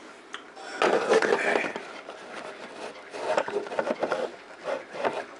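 Handling noise from a camera being picked up and moved: a sharp knock about a second in, then scattered clicks, scrapes and rustling.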